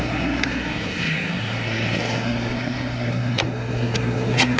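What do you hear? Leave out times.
A 1999 Dodge Ram 3500 dually's 24-valve Cummins 5.9-litre inline-six turbodiesel driving off and across a field. The engine note rises and falls in pitch as it pulls away, fades with distance.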